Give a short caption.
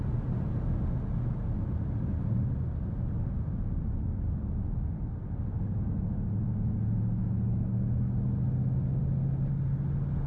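A 2019 Ford Mustang GT's 5.0-litre V8 and its tyre and road noise, heard from inside the cabin as the car cruises steadily in fourth gear.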